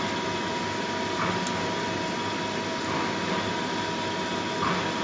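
Steady whir of a kitchen appliance's fan, with a constant hum tone, running evenly throughout.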